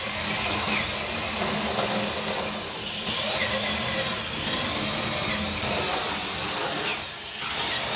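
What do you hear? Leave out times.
Corded electric drill boring a row of holes into the edge of a wooden door for a mortise lock pocket, its motor whine sagging and recovering as the bit bites into the wood.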